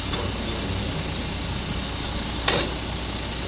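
Steady low drone of an idling truck engine, with a single sharp knock about two and a half seconds in.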